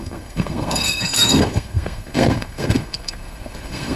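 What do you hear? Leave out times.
Boots crunching on packed snow and gear being handled while a teepee tent is pitched, in scattered short crunches.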